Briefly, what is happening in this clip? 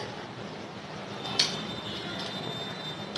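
Eating with the fingers from a steel plate: quiet chewing and mouth sounds with a few short, sharp clinks.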